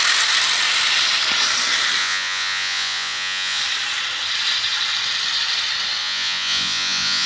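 Battery-operated toy train running on its plastic track: a loud, steady whirring rattle of the small motor and gears, with the wheels clattering along the track.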